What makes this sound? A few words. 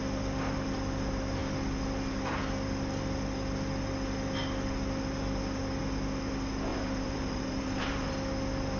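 machinery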